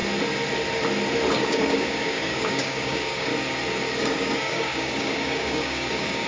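Velleman Vertex K8400 3D printer printing: its stepper motors whine in short tones that change pitch every fraction of a second as the print head moves, over the steady hum of its cooling fan.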